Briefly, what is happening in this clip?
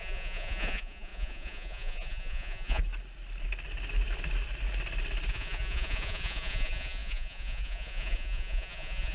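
Racing go-kart engine running steadily at speed, heard from the kart's own onboard camera, with a heavy low rumble of wind on the microphone.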